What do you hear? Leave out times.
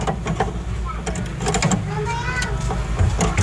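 Irregular clicks and clinks of hand tools on metal while the nuts of a replacement clutch master cylinder are tightened, over a steady low hum.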